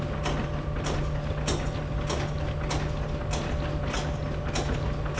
Stau/Hunte, Oldenburg - animal food factory at night
Oldenburg, river Hunter, Agravis food factory, conveyer belt and drone at night
(Sony PCM D50, DPA4060)
Oldenburg, Germany, 15 September 2016, 00:45